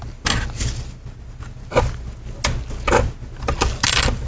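Light clicks and knocks from hands handling a laptop's plastic chassis and hinge during disassembly, a few scattered taps with the loudest about four seconds in.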